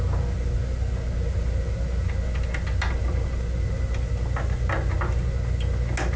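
Small screwdriver and wire clicking and ticking at a screw terminal on a Honeywell VISTA 21iP alarm control board as a keypad wire is fastened down, a few light irregular clicks over a steady low hum.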